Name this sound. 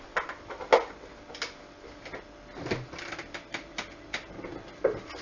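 clicks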